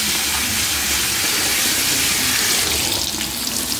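Flour-battered chicken deep-frying in hot oil in an aluminium wok, a steady sizzle with a few light pops about two and a half seconds in.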